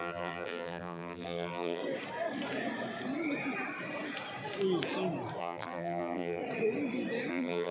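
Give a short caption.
Indistinct chatter of a large crowd of visitors talking at once, many overlapping voices in a large domed stone hall.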